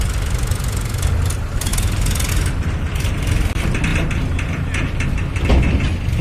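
Swaraj 855 FE tractor's three-cylinder diesel engine running steadily under load as it pulls a trolley fully loaded with soil through loose earth.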